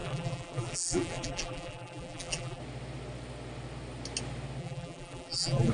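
A few sharp computer mouse clicks, the loudest about a second in and a couple more near the end, over a low steady hum.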